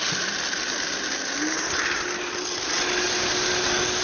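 High-speed countertop blender running flat out with water in the jar, a loud whirring rush. Its motor pitch climbs a little about one and a half seconds in, then holds steady.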